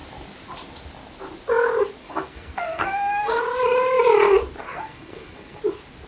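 A cat meowing: a short call about two seconds in, then a longer drawn-out call lasting well over a second.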